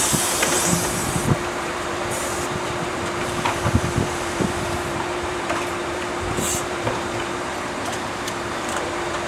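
Steady machine hum holding one constant tone, over a rushing noise of moving water and wind, with a few light knocks.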